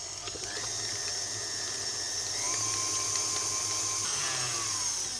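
Electric stand mixer running with its wire whisk attachment, beating egg yolks, honey, lemon zest and vanilla in a stainless steel bowl. It makes a steady high motor whine, and the pitch starts falling near the end as the mixer slows.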